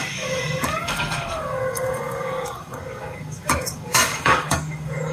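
Taps and knocks on a stainless steel pot as slices of tomato and onion rings are laid into it by hand, with a cluster of sharper knocks about four seconds in.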